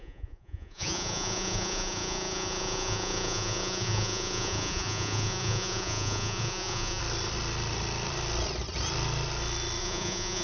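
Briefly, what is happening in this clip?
Cordless power tool running steadily with a high whine as it cuts through the ridges of a metal roof panel.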